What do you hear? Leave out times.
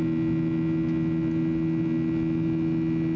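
Steady drone of a Boeing 737-800's CFM56-7B turbofan engines heard inside the cabin during the climb after takeoff: a constant low hum made of a few held tones over a rushing noise.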